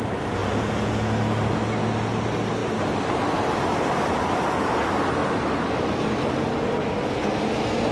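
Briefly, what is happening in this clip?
EMD GP9 diesel locomotive running with a steady low engine drone as it pulls empty tank cars across a steel trestle, with the rolling rumble of the cars' wheels on the bridge.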